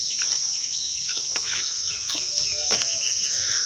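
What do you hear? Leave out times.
Several small birds chirping and calling in morning birdsong, over a steady high-pitched insect drone.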